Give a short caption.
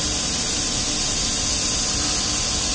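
Steady, unchanging hiss with a faint hum underneath: background noise.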